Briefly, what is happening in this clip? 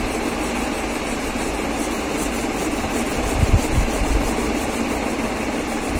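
Green wax crayon rubbed hard across paper, a steady scratchy rasp, with a few low thumps.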